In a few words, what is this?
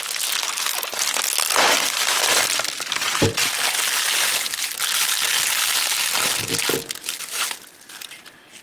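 ratchet wrench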